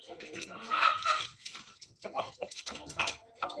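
Pelung–bangkok–ketawa crossbred chickens clucking and calling in a pen, with a louder call about a second in. Near the end a rooster begins to crow.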